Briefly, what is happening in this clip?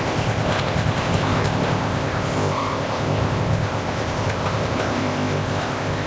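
Motorboat engines running over the rush of waves and wind.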